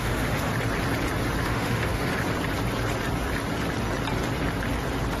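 Spaghetti simmering in tomato sauce in a frying pan, a steady bubbling hiss, as a wooden spoon stirs it.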